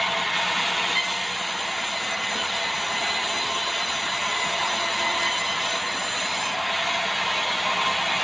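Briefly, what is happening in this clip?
Sawmill band saw cutting lengthwise through a debarked meranti log, a steady sawing noise as the log carriage runs along its rails.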